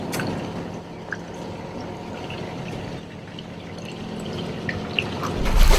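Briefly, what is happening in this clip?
Electric jon boat motor running with a steady hum, with scattered small clicks and drips.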